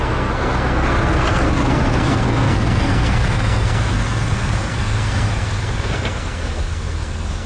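A car driving past, its engine and tyre noise rising to a peak about one and a half to two and a half seconds in and then easing off over a low steady engine drone.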